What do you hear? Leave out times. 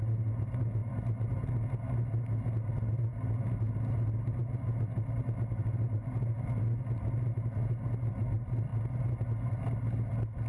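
Steady, loud low drone and rumble from a bicycle rolling along wet pavement, picked up through a handlebar-mounted GoPro's waterproof housing.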